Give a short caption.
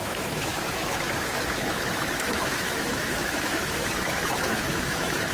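Hot-spring water running steadily into an open-air bath, with a couple of small drips or splashes.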